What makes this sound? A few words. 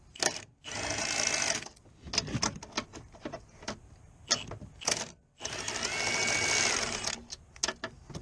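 power ratchet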